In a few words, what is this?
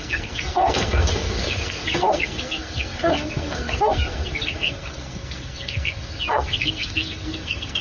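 chicken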